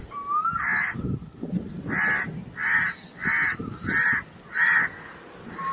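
A crow cawing repeatedly: about seven short, harsh caws in a loose series, the last about five seconds in.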